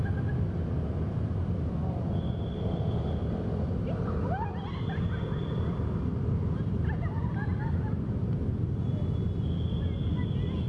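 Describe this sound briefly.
Steady, loud rumble of traffic and outdoor noise.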